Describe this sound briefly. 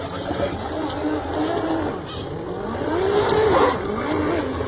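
Austar SCX10 II clone RC crawler's electric motor and gear drive whining as it crawls over rocks.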